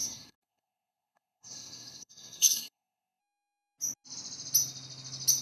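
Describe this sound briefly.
Cage birds calling, a lovebird and a white-rumped shama (murai batu): a steady high-pitched chatter with sharp single chirps.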